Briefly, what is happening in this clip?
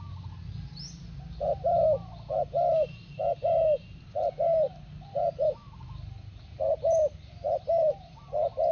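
Two spotted doves cooing against each other in a contest.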